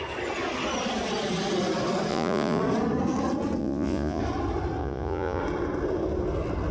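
F-16 fighter jet's engine flying past overhead: loud, steady jet noise whose tone sweeps and shifts as the aircraft passes.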